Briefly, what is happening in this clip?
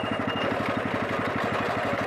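Belt-driven sugarcane juice press running: its motor keeps up a rapid, even chugging while the steel rollers crush cane.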